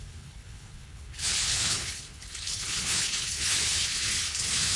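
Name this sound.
plastic bag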